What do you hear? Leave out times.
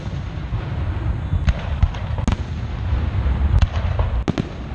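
Aerial fireworks shells bursting in an irregular stream of sharp booms over a continuous low rumble.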